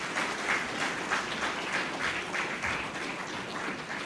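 A large audience applauding, a steady wash of many hands clapping.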